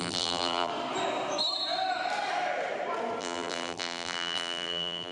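Live game sound of indoor basketball: a ball bouncing on the gym floor, players' voices and short high sneaker squeaks, all echoing in a large hall. A longer high squeal comes near the end.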